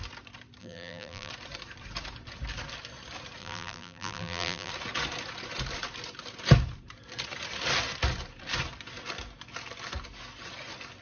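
Parchment paper rustling and crinkling, with light irregular taps, as a raw leg of lamb is handled and scored with a kitchen knife. One sharper knock comes about six and a half seconds in.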